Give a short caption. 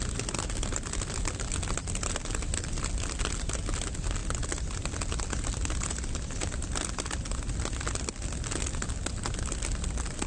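Steady rain falling, a dense, even crackle of countless small drops with no let-up.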